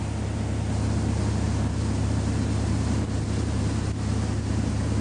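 A Mainship 34 trawler's engine running steadily underway, a low even drone, with wind rushing past the open helm and water noise over it.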